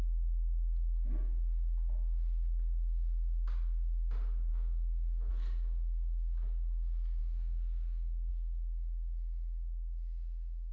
fröndenberg, niederheide, garage of family harms
inside the garage of family harms, a temporary sound and light installation by islandic artist finnbogi petursson during the biennale for international light art 2010
soundmap nrw - social ambiences and topographic field recordings